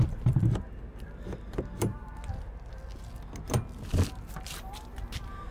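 Keys jangling and a handful of sharp metal clicks and knocks from an RV's exterior storage compartment door being unlocked and opened.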